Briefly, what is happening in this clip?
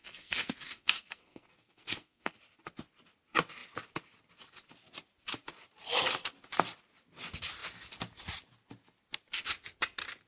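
Pages of a paperback book being flipped and riffled by hand: a run of quick, crisp paper flicks and rustles.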